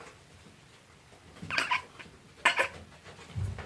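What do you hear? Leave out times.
Dwarf hamsters squeaking during a fight.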